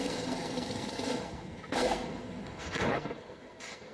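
Open-air arena ambience as a public-address announcement echoes away. About two seconds in comes a single sharp crack, and about a second later a short, louder sound.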